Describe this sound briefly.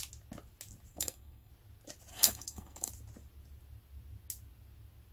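A cellophane-wrapped cardboard box of 5.25-inch floppy diskettes being handled and turned over in the hands: faint scattered crackles and clicks from the plastic wrap and fingers on the box.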